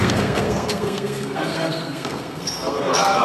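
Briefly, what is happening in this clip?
Basketball game sounds in a large gym: a ball bouncing on the court floor with sharp thuds, sneakers giving short high squeaks, and indistinct players' voices, all with the hall's echo.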